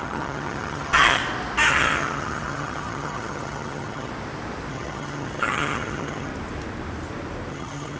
Rue Veydt, Ixelles, Belgique - Corbeau - Raven
Walking then staring at him on a roof.
Tech Note : Ambeo Smart Headset binaural → iPhone, listen with headphones.
Région de Bruxelles-Capitale - Brussels Hoofdstedelijk Gewest, België / Belgique / Belgien, February 2022